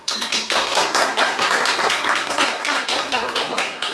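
Audience applauding: a burst of clapping that starts about half a second in and dies away near the end.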